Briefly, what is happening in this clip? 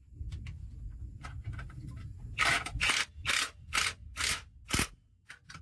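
Metal tools striking metal: sharp knocks in quick runs of three to six, with short pauses between, over a low rumble.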